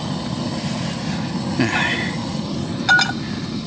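A steady low rush of wind and the burner of a lit canister camp stove. A little after three seconds comes a short metallic clink as a frying pan is set onto the stove's pot supports.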